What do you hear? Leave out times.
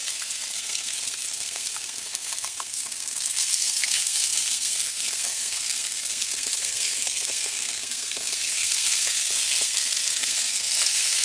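Breaded pork cutlet shallow-frying in hot oil in a skillet.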